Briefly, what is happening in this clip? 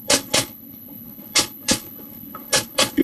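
A pneumatic brad nailer fires about ten sharp shots, often in quick pairs, nailing the wooden jig arms together.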